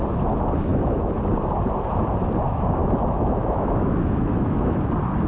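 Steady, low-heavy rush of wind buffeting the microphone, mixed with water noise, aboard a Nacra 20 racing catamaran sailing fast on a beam reach.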